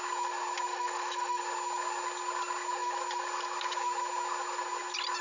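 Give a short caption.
UP Plus 2 3D printer running a print: its stepper motors make a steady whine, with scattered ticks and chirps as the print head moves.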